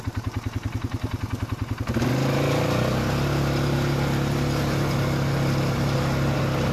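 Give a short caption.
Polaris 570 ATV's single-cylinder engine running with a steady pulsing beat.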